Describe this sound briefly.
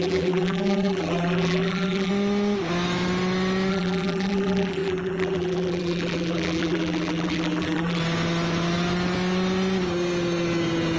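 Dirt bike engine pulling away from a stop and accelerating through the gears.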